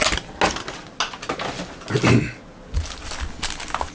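Foil trading-card pack wrappers crinkling and rustling as the packs are handled and pulled from their box, with two sharp taps within the first second.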